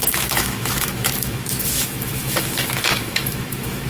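Light clicks and clinks of small hard objects being handled on a table, about a dozen in all, the loudest about three seconds in, over a steady low hum.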